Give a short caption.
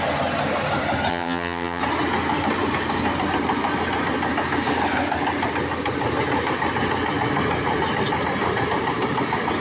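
Shantui crawler bulldozer's diesel engine running steadily under load.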